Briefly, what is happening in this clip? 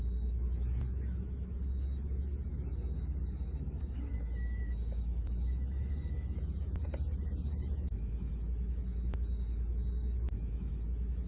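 Pine forest wildfire burning.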